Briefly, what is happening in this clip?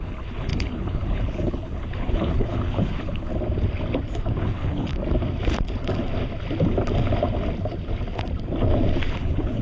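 Choppy water lapping and slapping against a kayak's hull, with wind buffeting the microphone and sharp irregular knocks now and then.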